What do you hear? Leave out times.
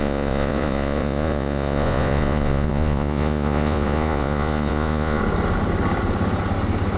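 ATV engine running steadily while riding, heard close up from on board, its pitch holding nearly level with small shifts now and then.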